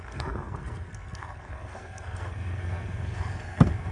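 A truck's rear passenger door latch clicking loudly as the door is pulled open near the end, over a steady low background rumble.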